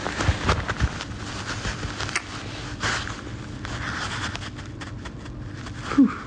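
Irregular rustling, scraping and clicking noises close to a phone's microphone, with a few sharper clicks about half a second in.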